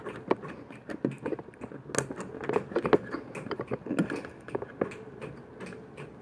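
Small Lego plastic pieces being handled and pressed onto Technic beams: a quiet run of irregular little clicks and taps.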